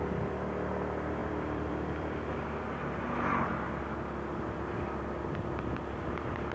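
Motorcycle engine running steadily while riding, with road and wind noise and a few faint ticks near the end.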